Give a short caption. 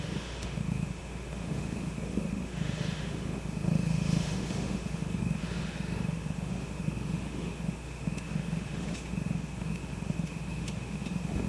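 Mother cat purring steadily as her newborn kittens nurse.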